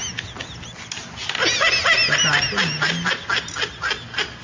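Men laughing, with a burst of quick repeated ha-ha pulses from about one and a half seconds in that trails off into chuckles.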